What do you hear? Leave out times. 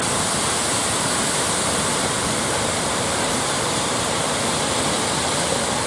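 Rough sea surf washing and breaking steadily, with some wind on the microphone.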